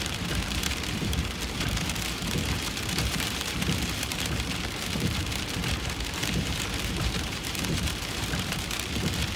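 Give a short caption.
Rain pattering steadily on a car's roof and windscreen, heard from inside the cabin, with a low rumble underneath.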